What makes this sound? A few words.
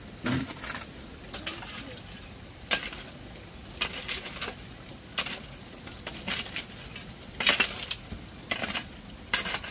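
hoe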